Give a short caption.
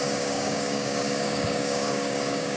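Steady background hum and hiss.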